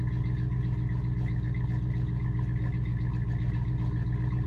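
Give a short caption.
Ford Mustang LX's 5.0 V8 idling steadily through shorty headers, a catless X-pipe and a Bassani cat-back exhaust.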